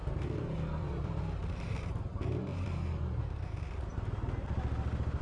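Motorcycle engine running at low speed as the bike rolls along slowly, a continuous low rumble that gets louder and more evenly pulsing about four and a half seconds in.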